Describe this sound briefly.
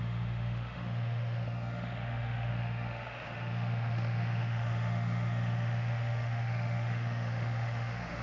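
Diesel farm tractor engines running under load while pulling a heavy trolley of sugarcane.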